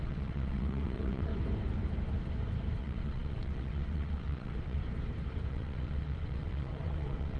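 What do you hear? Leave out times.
A motor engine running steadily as a low drone that slowly gets quieter.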